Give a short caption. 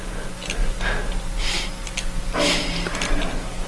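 Computer mouse and keyboard clicks, scattered and irregular, as control-clicks place points of a mask, over a low steady hum.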